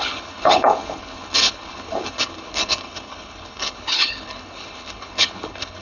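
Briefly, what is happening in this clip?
Gulgule, sweet wheat-flour batter fritters, sizzling steadily as they deep-fry in hot oil in a metal kadai.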